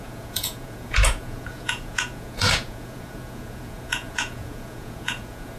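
Computer keyboard keystrokes and mouse clicks: about ten short separate clicks at uneven intervals, the loudest about two and a half seconds in.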